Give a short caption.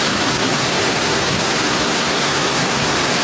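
Steady rushing of flowing water.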